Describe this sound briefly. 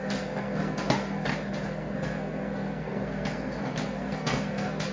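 Samsung microwave oven running with a steady hum while popcorn kernels pop inside a paper envelope.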